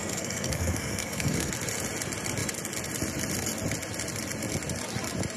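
A machine running steadily, a dense, even mechanical noise with no distinct strokes or changes.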